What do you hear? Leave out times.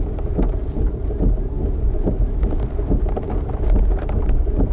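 Inside a car driving through cyclone rain and wind: a steady engine and road rumble, with rain and wind noise on top.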